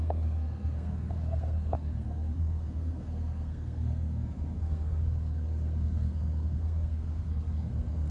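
Mercury outboard motor running at slow trolling speed: a steady low rumble that stays even throughout.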